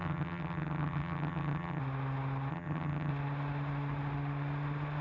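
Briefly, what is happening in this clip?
Formula Ford's four-cylinder engine running hard, heard from on board the car.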